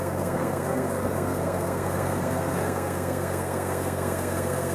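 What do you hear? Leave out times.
Long 510 farm tractor's engine running as it moves with a box blade.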